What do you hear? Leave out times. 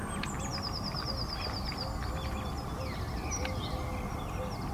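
Wild birds calling over steady background noise: crow-like cawing and scattered short calls.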